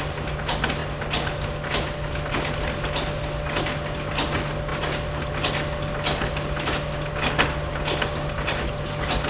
Stau/Hunte, Oldenburg - animal food factory at night
Oldenburg, river Hunter, Agravis food factory, conveyer belt and drone at night
(Sony PCM D50, DPA4060)
Oldenburg, Germany, 15 September 2016, 00:45